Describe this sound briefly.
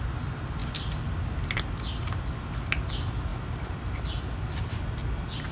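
A cat crunching dry kibble, with sharp irregular crunches and clicks of teeth on the hard pieces and the plastic tray.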